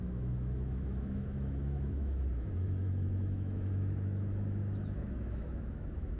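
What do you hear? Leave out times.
Busy city-street traffic: a steady rumble of passing vehicles.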